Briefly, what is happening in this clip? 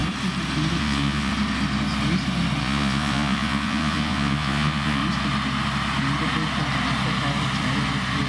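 Tractor engine running steadily under load while its front-and-rear mower combination cuts grass: an even drone that does not change.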